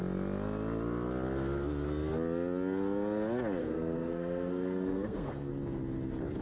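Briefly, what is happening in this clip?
Modified Yamaha Exciter motorcycle with a 65+4 big-bore build, heard from the saddle as it pulls away and accelerates hard. Its loud exhaust note climbs through each gear and drops sharply at every shift.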